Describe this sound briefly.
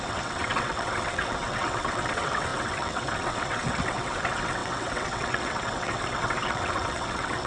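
Curry sauce simmering steadily in a frying pan, a continuous fine bubbling as it reduces down.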